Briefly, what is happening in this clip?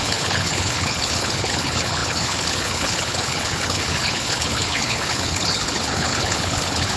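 Steady trickle of running water in a small garden pond, with now and then a small splash from Rouen ducks dabbling in the water.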